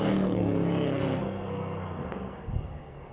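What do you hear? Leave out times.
Ford F150's 5.4-litre V8 running through 2.25-inch true dual straight pipes with no mufflers.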